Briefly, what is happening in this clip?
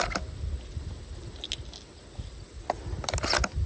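12-gauge shotgun shells being pushed into the Tavor TS12's magazine tubes through the loading port, each one giving a sharp click or clack.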